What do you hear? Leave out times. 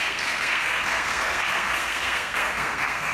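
Audience applauding.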